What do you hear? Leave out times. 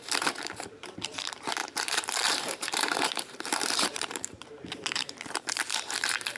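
Foil trading card pack wrappers crinkling as they are torn open and handled, in a dense, irregular stream of crackly rustling.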